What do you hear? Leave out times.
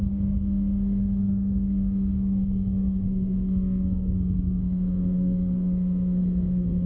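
Yamaha R1's inline-four engine running at steady revs under a rush of wind.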